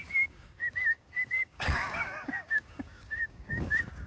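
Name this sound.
whistling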